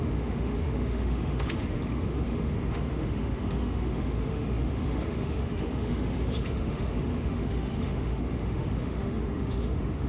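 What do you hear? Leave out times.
Steady cabin roar of an Airbus A320-232 in descent, heard from a window seat beside the wing: low, even rumble of airflow and its IAE V2500 turbofan engines.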